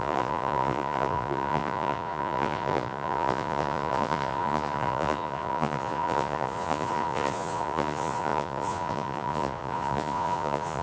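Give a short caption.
KiHa 40 diesel railcar running at speed, heard from inside the car: a steady whine over wheels clicking across rail joints.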